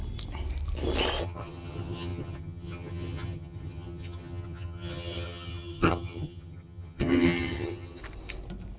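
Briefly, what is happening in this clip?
A man chewing and smacking while eating rice and chicken curry by hand.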